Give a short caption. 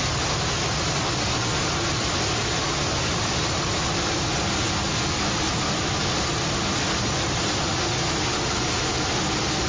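CNC router spindle machining a wooden door panel: a loud, steady hiss with faint whining tones underneath.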